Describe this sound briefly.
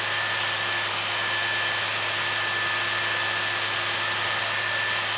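Well-drilling rig running steadily while drilling the bore: a constant machine hum with a steady high tone over it, and no knocks or pauses.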